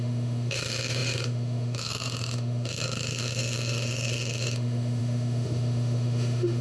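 Small battery-powered O2 Cool clip fan running with a steady hum, its soft foam blades buzzing and flapping in raspy bursts against lips and tongue pressed into the fan head. The buzzing stops about four seconds in, leaving the steady hum.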